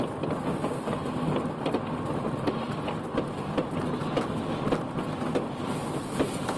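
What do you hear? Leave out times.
Steady tyre and road noise with engine hum inside a moving car's cabin on a wet, snowy road.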